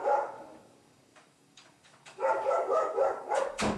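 A dog barking: a burst at the start, then a quick string of five or six barks about two and a half seconds in. A single sharp knock follows near the end.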